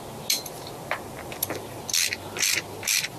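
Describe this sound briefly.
Hand ratchet clicking as it is worked back and forth, spinning down the float bowl nut on a Briggs & Stratton flathead carburetor. A few scattered clicks come first.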